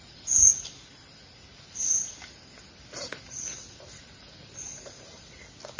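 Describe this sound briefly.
A bird chirping.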